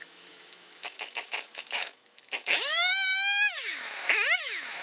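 Stihl MS170 two-stroke chainsaw pull-started with several quick rasping tugs of the starter cord, catching about two and a half seconds in. Its engine speed climbs and then sags away twice, the bog-down of a saw with a fuel-delivery problem.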